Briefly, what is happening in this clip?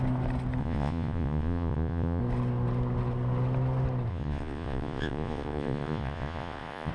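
Outboard water-jet motor on an inflatable river boat running at a steady speed over rushing water.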